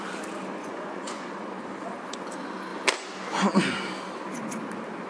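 Metal parts of a disassembled microscope objective being handled, over a steady low hum. A sharp click comes about three seconds in, followed at once by a short, louder sound that falls in pitch.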